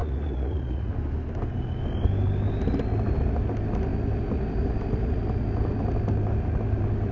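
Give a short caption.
Land Rover Defender Td5's five-cylinder turbodiesel engine running as the truck drives along a dirt track, a steady low rumble with a thin whine that rises and falls.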